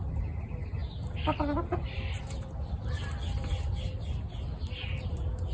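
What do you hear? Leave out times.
Chickens clucking and calling.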